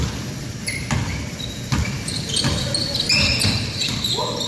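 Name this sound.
basketball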